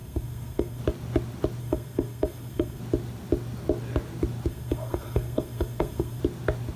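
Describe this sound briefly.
A small ink pad dabbed again and again onto a clear stamp on a plastic stamping platform.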